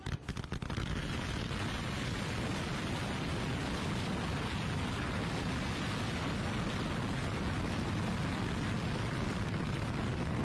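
Masses of small mirchi (chilli) firecrackers going off at once: a few separate bangs, then from about a second in a continuous, dense crackle of countless bangs that does not let up.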